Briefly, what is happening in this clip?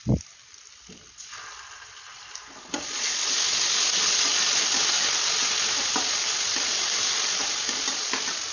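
Shallots and spices frying in oil in a wok, with a metal spatula stirring and scraping the pan.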